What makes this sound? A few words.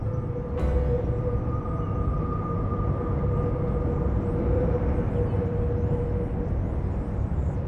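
boat engine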